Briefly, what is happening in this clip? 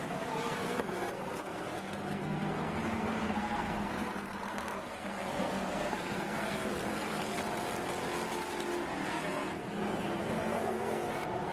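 Engines of several demo race cars running hard as they race around the track, their pitch rising and falling as they rev and lift, with a steady, loud mix throughout.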